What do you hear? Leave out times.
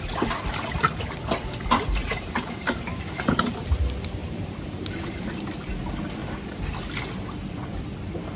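Water trickling and splashing.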